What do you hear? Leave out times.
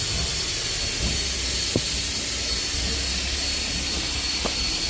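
Steady hiss with a thin high whine over a low rumble, the sound of running machinery.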